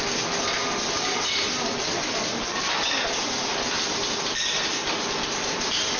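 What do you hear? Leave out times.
Work noise in a PVC rubber label workshop during colour dispensing: a steady hiss-like din with scattered light clinks and knocks, and voices in the background.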